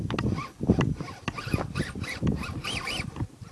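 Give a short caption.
Wind buffeting the microphone in uneven gusts, with short rising-and-falling high whines now and then.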